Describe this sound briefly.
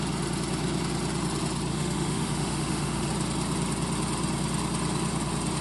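Woodland Mills portable bandsaw mill running steadily, its gas engine driving the band blade through a log.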